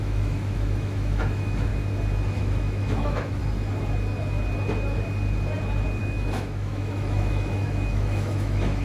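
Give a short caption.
Steady mechanical drone of foundry machinery with a low, even pulsing, and occasional sharp clinks of steel racks being handled.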